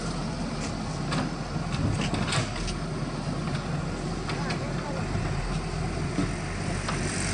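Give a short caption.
JCB backhoe loader's diesel engine running as the backhoe arm digs into earth, the sound broken by two abrupt cuts.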